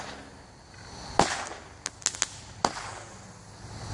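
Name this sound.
fireworks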